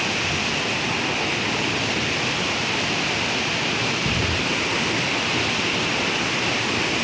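Rocky mountain stream rushing over boulders in small white-water cascades, a steady hiss of moving water.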